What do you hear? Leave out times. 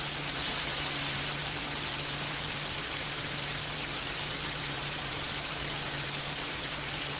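Steady, unchanging hiss like static, with a low electrical hum underneath.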